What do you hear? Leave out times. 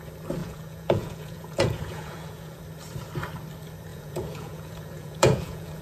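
A wooden spoon and a black slotted spoon knocking and scraping against a non-stick pan as penne is tossed through a thick tuna sauce, with wet squelching of the pasta.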